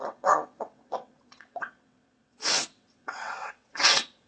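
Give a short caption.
African grey parrot vocalising: a run of short, quiet mumbled chatter.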